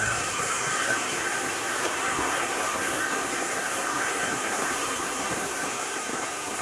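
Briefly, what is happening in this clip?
Boeing C-32A (757-200) jet engines running at taxi power: a steady roar with a few held whining tones.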